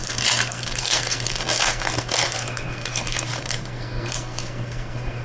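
Foil wrapper of a trading-card pack crinkling and tearing as it is opened by hand. The crackling is densest from about a half to two and a half seconds in, then thins to a few scattered crinkles.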